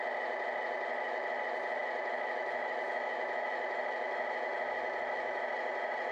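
A truck diesel engine idling steadily, an even thin drone with little deep bass.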